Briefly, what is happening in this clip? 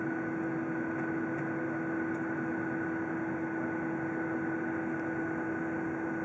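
Boeing 737's jet engines at taxi idle, heard inside the cabin over the wing: a steady rush with an even, high whine.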